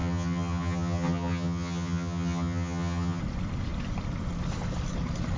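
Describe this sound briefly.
Fishing boat under way at trolling speed: a steady low rumble of motor, water and wind, with a few short knocks.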